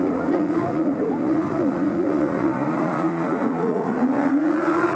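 Rally car engine held at high revs on the start line, its pitch wavering up and down, dipping and climbing again about four seconds in as the car rolls forward.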